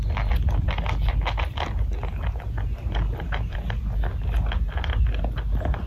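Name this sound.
dog chewing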